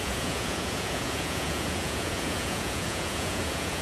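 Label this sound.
waterfall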